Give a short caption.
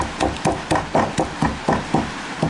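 A large kitchen knife chopping skin-on squirrel meat into small pieces on a wooden cutting board.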